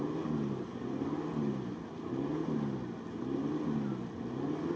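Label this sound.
truck engine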